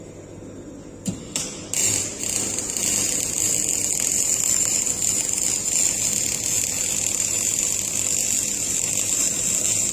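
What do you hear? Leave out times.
MIG welding arc.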